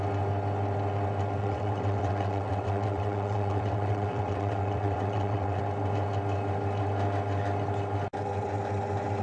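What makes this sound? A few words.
drill press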